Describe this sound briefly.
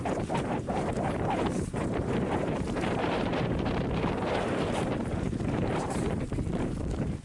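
Wind buffeting the camera's microphone: a loud, steady rushing noise with no pauses.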